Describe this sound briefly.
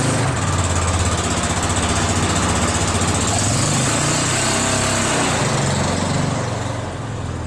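Yamaha Rhino UTV's engine running as the machine is driven back and forth, the engine note rising and falling a few times.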